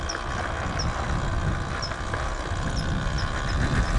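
Electric dirt bike ridden along a dirt trail: a ragged low rumble of wind on the microphone and tyre noise, with a faint steady hum above it, rising slightly near the end.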